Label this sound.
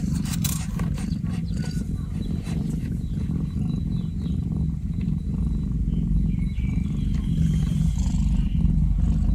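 cat purr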